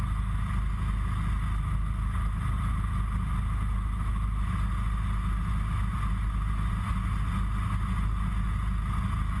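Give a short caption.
Kitfox Series 5 light aircraft's engine and propeller running steadily in flight, heard from inside the cockpit: a loud, constant drone with a deep rumble and a higher hum over it.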